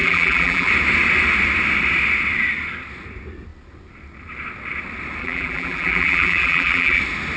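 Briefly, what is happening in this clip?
Wind rushing over the microphone of a riser-mounted camera in paraglider flight, swelling and easing in gusts.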